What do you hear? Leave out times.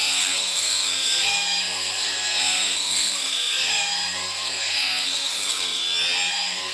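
Angle grinder in a sharpening jig grinding the cutting edge of a steel lawn mower blade at a 30-degree angle.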